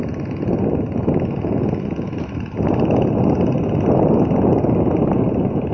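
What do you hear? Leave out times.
Motor Sich MB-9E walk-behind tractor engine running as it pulls a harrow across the field, with gusty wind buffeting the microphone.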